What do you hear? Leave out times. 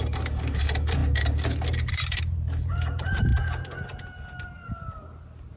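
Wrench clicking against the mounting bolts of a tractor's starter motor as they are loosened.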